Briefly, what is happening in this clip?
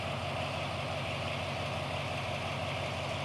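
Alsthom AHK diesel locomotive No. 4230 running with a steady engine hum while standing.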